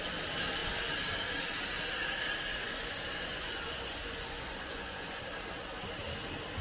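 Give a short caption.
Steam hissing steadily from a narrow-gauge steam locomotive.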